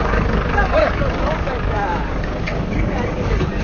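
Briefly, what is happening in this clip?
People's voices in the background over a steady low rumble.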